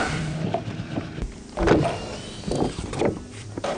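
Work noise from a building site: several scattered knocks and clatter, with two short steady hums of a small motor, one near the start and one near the end.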